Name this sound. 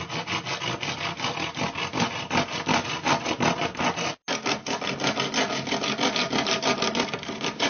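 woodworking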